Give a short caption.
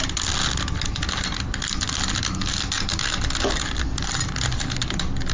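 Layers of a plastic stickerless 3x3 Rubik's cube being turned rapidly by hand: a continuous, irregular run of quick plastic clicks and clacks as the faces snap round.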